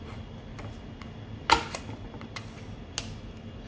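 Screwdriver and fingers working at the cover of a Conner CP30544 hard drive: a series of sharp clicks and taps, the loudest a snap a little under two seconds in, followed by a few lighter clicks.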